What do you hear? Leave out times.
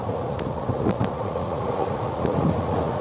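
Express train running along the line.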